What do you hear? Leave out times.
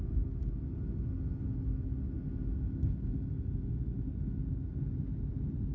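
Boeing 757-200's twin jet engines at takeoff power, heard from inside the cabin: a loud, steady roar and rumble with a droning hum through lift-off and the initial climb.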